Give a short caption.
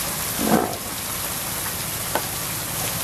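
Water spraying down from overhead sprinkler pipes onto a pen of buffaloes and splashing on their backs and the floor.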